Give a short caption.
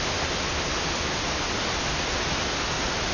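Steady, even hiss with nothing else standing out: recording noise, room tone.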